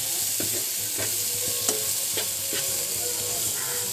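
Chopped onion, tomato and capsicum sizzling in a non-stick frying pan as a spatula stirs them, with scattered taps and scrapes of the spatula against the pan.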